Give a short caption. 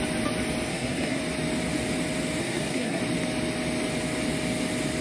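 TIG welding arc burning on steel: a steady, unbroken hiss with a thin constant tone running through it.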